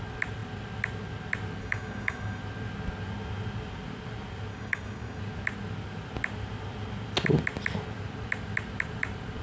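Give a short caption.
Key-press clicks from a tablet's touchscreen keyboard as text is typed: about two dozen short, sharp clicks in quick runs.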